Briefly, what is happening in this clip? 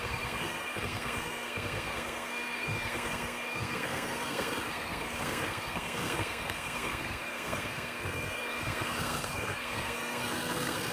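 Electric hand mixer running steadily, its beaters whipping a thick shea butter cream in a stainless steel bowl: a constant motor whine over the churning of the beaters.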